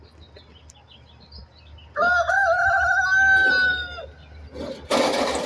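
A rooster crowing once: one long call of about two seconds that starts with a few wavering notes and ends in a held note. Near the end there is a short, loud rustle.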